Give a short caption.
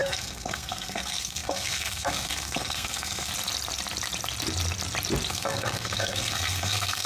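Whole spices (bay leaves, fennel seeds, cinnamon) frying in hot oil in a nonstick pan, stirred with a wooden spatula.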